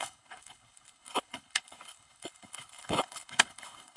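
Scattered light clicks and rustles of handling as the carpeted boot-side trim lining of a car is pushed back into place, with two sharper clicks near the end.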